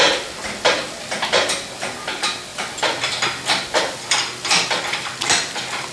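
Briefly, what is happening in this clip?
Hoist lifting a heavy milling machine.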